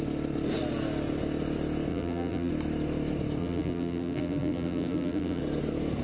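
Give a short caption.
Yamaha dirt bike engine running as the bike rides at low speed.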